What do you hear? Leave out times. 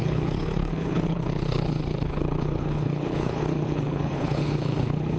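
Suzuki Raider R150's single-cylinder four-stroke engine running while the motorcycle is ridden, picked up close by a helmet chin-mounted microphone. The engine note is mostly steady and shifts a little in pitch with the throttle a few times.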